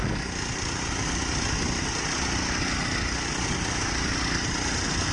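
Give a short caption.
Small four-stroke Honda GX35 engine on a motorised kayak running steadily under load at cruising speed, pushing the kayak through a choppy sea.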